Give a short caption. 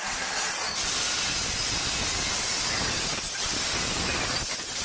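Handheld Eastman circular saw running and cutting through a plywood sheet.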